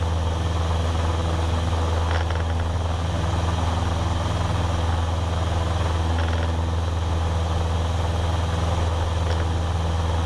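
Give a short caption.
Cessna 152's four-cylinder Lycoming engine and propeller droning steadily in cruise flight, heard from inside the cockpit.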